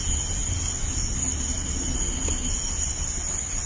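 Crickets chirping in a steady, high continuous trill, over a low background rumble.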